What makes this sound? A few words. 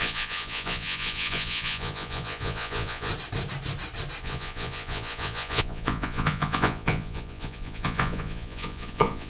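sanding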